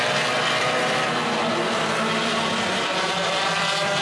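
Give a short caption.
Tuner-class compact race cars' engines running hard at speed around a short oval track, several at once, their pitches drifting up and down as they go by.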